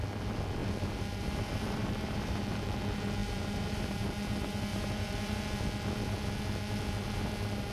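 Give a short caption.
Multirotor drone's motors and propellers buzzing steadily, heard from the camera on board, with wind noise on the microphone.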